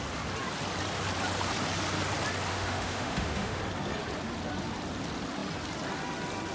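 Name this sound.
fountain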